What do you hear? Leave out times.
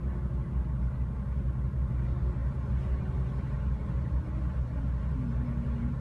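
Ferry engine running with a steady low drone, heard from a parked car on the vehicle deck.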